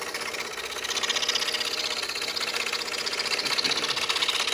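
Scroll saw running and cutting jigsaw puzzle pieces from a thin wooden board, its fine blade moving rapidly up and down with a steady, fast, even buzz.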